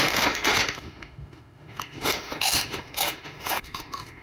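A foil chip bag crinkling loudly in the hands for about a second. From about two seconds in, a few separate crunches as a Sun Chips-style wavy multigrain chip is bitten and chewed.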